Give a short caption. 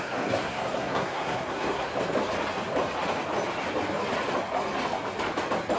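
Sagarika Express passenger coaches rolling past with a steady loud rattle and rumble.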